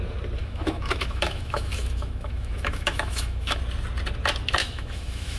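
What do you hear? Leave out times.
Irregular plastic clicks and rattles of engine wiring-harness connectors being unplugged and handled.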